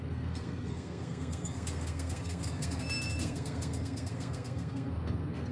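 Elevator doors sliding shut with a run of clicks and rattles from about one and a half to three and a half seconds in, and a brief high-pitched tone about three seconds in. A steady low hum from the elevator machinery runs underneath.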